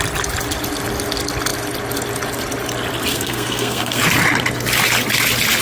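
Smartbot 1/2 HP submersible utility pump running underwater in a hot tub, a steady low hum under churning, bubbling water. It has switched itself on automatically on sensing the water. Water splashes from the garden hose it is pumping through.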